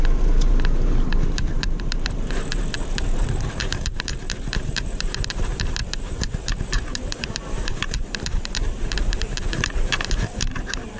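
A bicycle being ridden, with a steady low wind rumble on the microphone and a continuous run of sharp clicks and rattles, several a second, from the bike as it rolls over the pavement.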